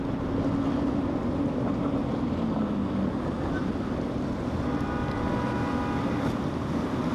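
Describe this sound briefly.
Motor yachts' engines running as the boats pass at speed, with the wash of their hulls through the water and wind on the microphone.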